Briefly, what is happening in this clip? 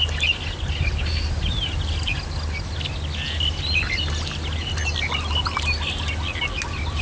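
Birds chirping and calling over a steady low rumble.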